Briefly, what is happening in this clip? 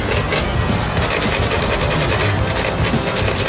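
Small wire brush scrubbing rapidly back and forth over a circuit board wet with isopropyl alcohol, a fast scratchy rasp, clearing battery-leak corrosion from chip pins and traces.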